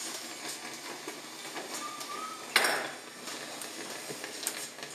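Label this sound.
wood knock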